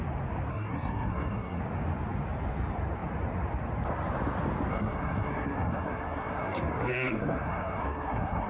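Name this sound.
wind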